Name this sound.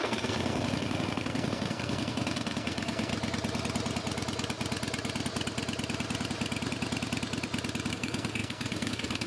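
motorcycle engine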